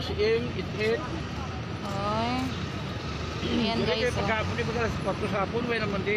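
A man's voice making repeated wordless syllables and long gliding, wavering pitched calls, several separate calls that swoop up and down.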